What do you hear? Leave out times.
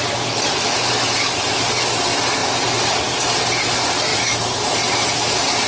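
Diced chicken sizzling as it fries in a frying pan, stirred with a utensil that scrapes and clicks against the pan a few times.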